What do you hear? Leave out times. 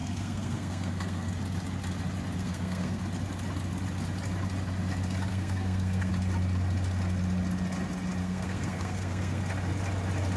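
An engine running steadily with a low, even hum, its loudness swelling and easing slightly over the stretch.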